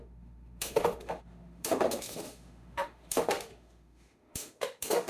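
Beyblade Burst spinning tops clashing in a plastic stadium: sharp, ringing clinks and clatters as they collide and knock off the rails, coming in quick clusters about once a second.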